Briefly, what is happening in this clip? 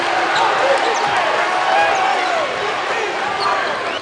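Basketball game sound in a gym: the crowd's din and voices shouting, easing off a little, with sneakers squeaking on the hardwood and a basketball bouncing on the court.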